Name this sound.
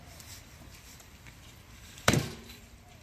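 knife chopping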